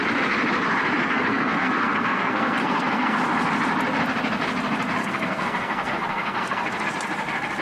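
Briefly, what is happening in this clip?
Passenger coaches of a train hauled by the steam locomotive 46115 'Scots Guardsman' rolling past and away, with steady wheel-on-rail noise.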